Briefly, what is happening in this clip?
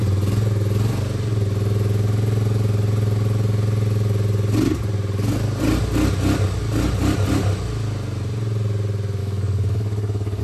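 Honda ATC 250SX three-wheeler's four-stroke single-cylinder engine running just after being kick-started, on a freshly cleaned carburettor and without its air box.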